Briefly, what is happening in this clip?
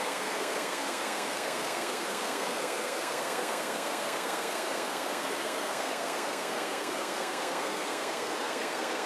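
Mountain stream pouring over small stepped weirs and rushing through a rocky bed: a loud, steady water rush.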